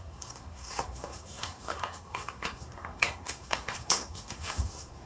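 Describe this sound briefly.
A sheet of origami paper being folded and pressed into shape by hand: irregular crinkles and rustles, with sharper crackles now and then as creases are pinched.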